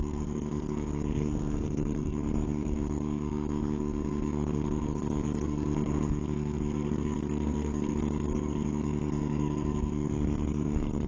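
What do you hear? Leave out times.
Honda Ruckus scooter's engine running at steady cruising revs at road speed, with wind rushing over the microphone.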